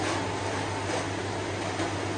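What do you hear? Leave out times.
Steady hum and whir of juice-bar machinery, with a few light clicks and knocks of cups and utensils.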